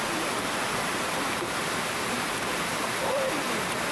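Steady, dense whirring hiss of circular sock-knitting machines running in a knitting hall, with faint voices under it near the end.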